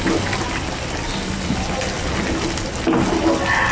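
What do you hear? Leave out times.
Wooden spatula stirring chicken and pork adobo in a non-stick frying pan, with several sharp knocks of the spatula against the pan over a soft, steady sizzle of the simmering sauce.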